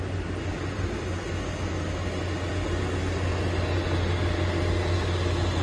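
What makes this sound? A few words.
blower fan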